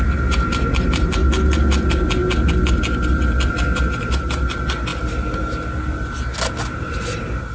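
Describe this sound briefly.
Felting needle jabbing repeatedly into wool.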